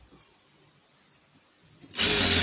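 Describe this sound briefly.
Electric sewing machine stitching in short runs.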